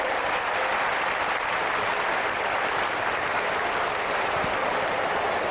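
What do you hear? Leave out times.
Stadium crowd applauding steadily.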